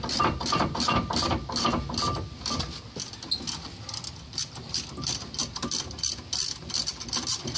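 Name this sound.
ratchet wrench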